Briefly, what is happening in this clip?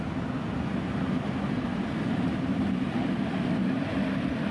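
PKP Intercity EP07 electric locomotive and its passenger coaches rolling past.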